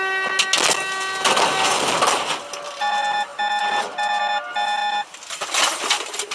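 A vehicle horn sounds steadily for about a second and a half, then blares in a run of quick repeated honks, while several loud bangs and crunches come as a white campervan sideswipes the vehicle, the last of them near the end.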